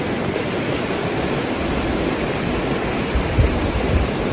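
Fast, shallow mountain river rushing over rocks in a steady wash of water noise. A few low bumps on the microphone come between about three and a half and four seconds in.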